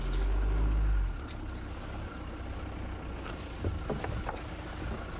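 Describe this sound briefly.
Fiat Toro's 2.0 turbo-diesel engine working under load as the pickup pulls in four-wheel drive through soft, freshly plowed soil, heard from outside beside the front wheel.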